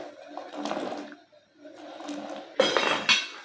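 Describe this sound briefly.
A steel ladle stirring and scraping in a steel saucepan of boiling green tea.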